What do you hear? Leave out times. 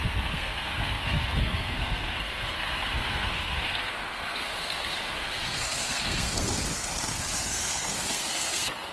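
Hail and heavy rain falling on corrugated roofing, a dense steady noise.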